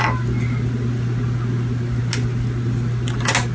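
Graham cracker pieces snapped in half by hand: a few short, sharp cracks, one about halfway through and a quick double crack near the end, over a steady low room hum.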